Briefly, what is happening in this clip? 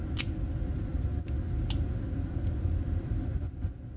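Hands handling oil hoses, a small oil injection pump and a tool on a workbench: scattered clicks and short scrapes.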